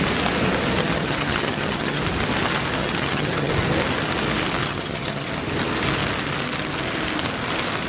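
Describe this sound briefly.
Steady rain falling, an even hiss with no let-up.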